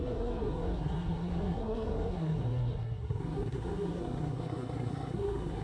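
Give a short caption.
Motorcycle engine running while riding, its note drifting up and down with the throttle.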